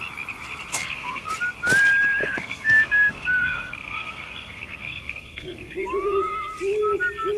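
Night ambience of frogs croaking and chirring, with a wavering whistle-like tune drifting over it. From about five and a half seconds in, a lower croaking note repeats several times.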